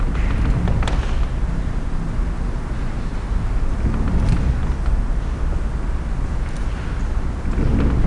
Punto Franco Nord, house, Trieste, Italy - doors
massive wooden door squeak, on the ground floor of abandoned house number 25, old harbor ambience, drops ...